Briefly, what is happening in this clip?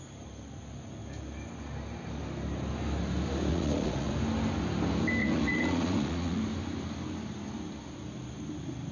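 A motor vehicle passes by.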